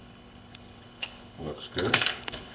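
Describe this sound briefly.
Hand tools handled on a tabletop.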